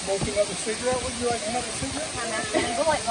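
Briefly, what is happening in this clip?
Indistinct voices of several people talking and calling at a distance, with no clear words, over a steady background hiss.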